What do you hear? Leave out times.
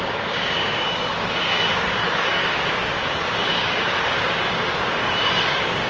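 Boeing 777-200ER's GE90 turbofans at taxi power, a steady jet roar with a high whistling whine.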